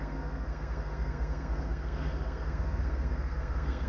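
A steady low hum with a slight fast flutter and no speech.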